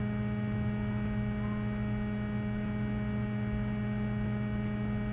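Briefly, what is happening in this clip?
Steady electrical hum, a low, even drone with several steady tones that does not change.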